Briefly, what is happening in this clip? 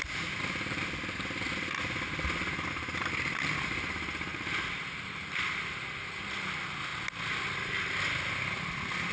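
Racing quad (ATV) engine running, heard through the onboard camera.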